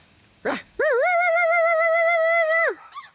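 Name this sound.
puppy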